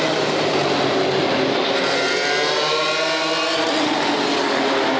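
Formula One race car engines passing at speed at high revs, loud throughout, their pitch rising and falling as the cars go by and change gear.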